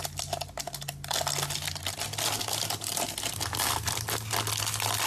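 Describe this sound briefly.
Cardboard trading-card hanger box being opened by hand, with scattered sharp clicks and tears.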